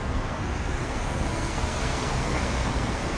Big City Noise 15072021
This is a real reording sound file from the big city. Please write in the comments where you used this sound. Thanks!
sound, street, soundscape, traffic, big, city, ambience, autos, ambient, noise